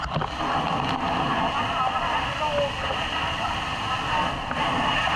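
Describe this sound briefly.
Steady rumbling noise of a fire truck.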